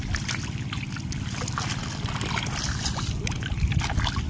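Shallow water trickling in a muddy channel crowded with small fish, with faint scattered splashes and ticks, over a steady low rumble.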